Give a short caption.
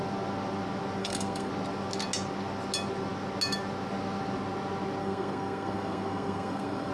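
Clam shells and metal tongs clinking against a frying pan and china plate as steamed clams are served, a dozen or so scattered short clinks. Under them runs a steady kitchen machine hum.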